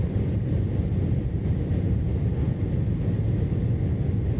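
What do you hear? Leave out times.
Steady cabin noise inside a Boeing 747-8 airliner in flight: an even, low rumble of engines and airflow with no change in level.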